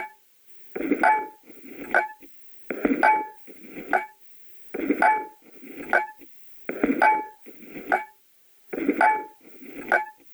Sarajevo, Old town, Clockwork tower - Heartbeats of Sarajevo
Just being inside the clockwork tower in order to record the sound of the clockwork mechanism was a big honor for me. I recorded the sound with my TASCAM DR 1 and I used contact microphone.